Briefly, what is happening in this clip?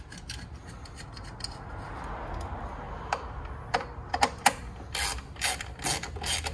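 Hand ratchet tightening a bolt on the intake piping.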